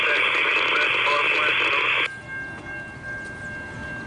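Two-way radio transmission heard through a handheld scanner: a voice buried in loud static, which cuts off abruptly about two seconds in.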